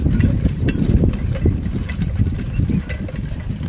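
A team of two draft horses walking in harness, pulling a plow through tilled soil: an uneven run of dull hoof falls with scattered light clinks.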